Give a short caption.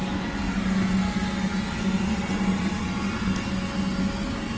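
Street background noise: a steady low hum and rumble.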